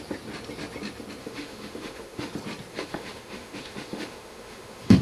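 Rustling and faint crackling clicks while a metal bee smoker is handled and loaded, then a sharp thump near the end as the smoker is set down on the floor, followed by a short sound that slides down in pitch.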